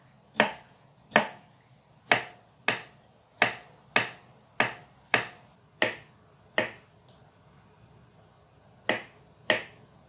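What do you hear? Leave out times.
Kitchen knife slicing bamboo shoots into rounds on a thick wooden chopping block.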